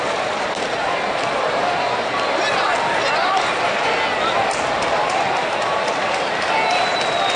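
Ballpark crowd murmur with scattered voices, and one sharp pop about half a second in: a pitched baseball smacking into the catcher's mitt, called a ball.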